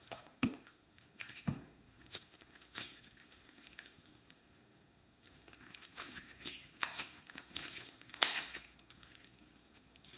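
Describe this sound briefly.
Store-bought green slime being squeezed, pulled and kneaded by hand: sticky squishing with scattered crackling pops and clicks.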